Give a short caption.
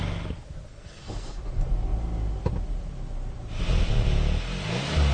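Kia Sorento's engine running.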